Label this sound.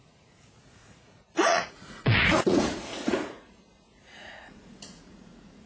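fight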